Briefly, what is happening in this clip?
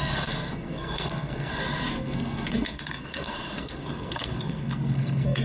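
Close-up mukbang eating of sausages wrapped in fried wonton skin and coated in chili sauce: wet, squishy chewing and mouth smacks, with sharp clicks scattered throughout, over a low steady hum.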